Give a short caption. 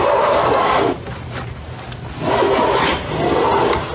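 Metal bench hand plane taking shavings along the edge of a long wooden board.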